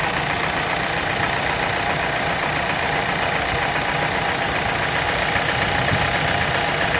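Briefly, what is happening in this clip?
2009 Dodge Caliber's four-cylinder engine idling steadily, heard close up over the open engine bay.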